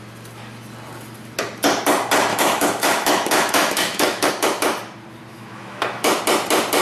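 Small hammer rapidly tapping the hinge pin into the center roller hinge of a 2009 Honda Odyssey sliding door, about six blows a second, driving the pin all the way through. The tapping starts about one and a half seconds in and comes in two runs with a pause of about a second between.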